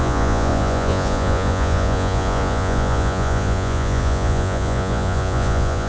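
Steady, low engine rumble at idle, even throughout.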